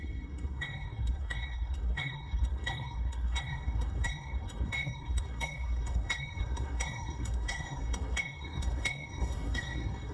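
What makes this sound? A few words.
freight locomotive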